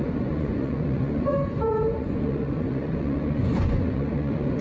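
R160 subway car door chime: two descending tones about one and a half seconds in. The doors then shut with a thud about three and a half seconds in, and a second thud follows a second later, over the steady hum of the train standing at the platform.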